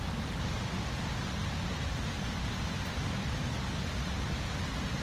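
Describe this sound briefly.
Gaganachukki Falls in flood: the steady, unbroken rush of a large waterfall heard from the viewpoint.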